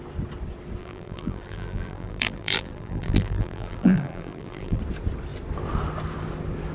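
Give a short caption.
Wind buffeting the microphone over water lapping against jetty rocks, with a steady low hum running underneath.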